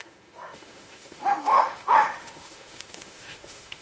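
Jack Russell Terrier puppies barking while they play-fight, with two loud short barks close together about one and a half seconds in and fainter yips before them.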